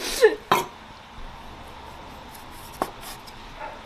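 Chinese cleaver slicing through boiled pork belly on a wooden chopping board: soft scraping strokes, with sharp knocks of the blade reaching the board, one near the start and one about three seconds in.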